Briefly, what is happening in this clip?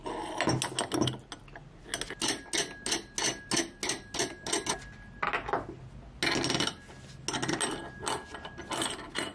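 Steel bearing-puller parts clinking and clicking against each other and the hub motor's metal side cover as a collet puller is fitted into the 6003 bearing and its sleeve, threaded rod and nut are assembled by hand, to pull out the bearing.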